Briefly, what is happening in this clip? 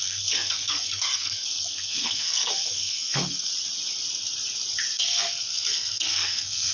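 Snow peas and shrimp sizzling as they are stir-fried in a metal wok, with a spatula scraping and clinking against the pan.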